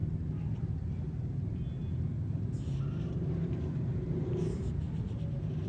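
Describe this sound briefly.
Thunderstorm at night: a continuous low rumble of distant thunder.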